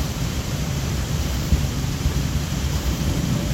Sound effects > Natural elements and explosions
THUN-Samsung Galaxy Smartphone Thunder, Big, Rumble, Distant, Rain Nicholas Judy TDC
Big thunder rumbling in distance with rain.
rain, big, rumble, distance, thunder, Phone-recording